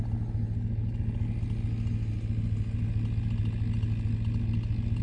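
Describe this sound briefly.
Chainsaw cutting into a pine trunk, its engine pitch dipping and recovering again and again as the bar bogs under load in the cut.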